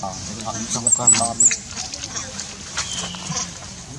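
Indistinct voices, with a brief louder burst holding a few short high squeaks about a second in.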